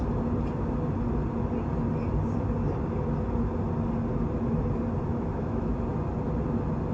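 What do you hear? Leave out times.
Steady in-flight cabin noise of an Airbus A320-214 during descent, heard from a window seat: the constant rush and rumble of air and its CFM56-5B turbofan engines, with a steady low hum running through it.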